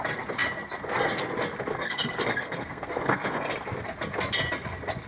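Horse-drawn carriage rolling along behind a two-horse team: a dense, irregular rattle of clicks and knocks from the wheels and wooden body.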